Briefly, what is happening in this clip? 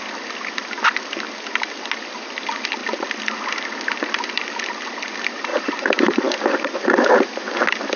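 Underwater sound picked up through a small action camera's waterproof housing while snorkeling: a steady watery hiss scattered with sharp clicks.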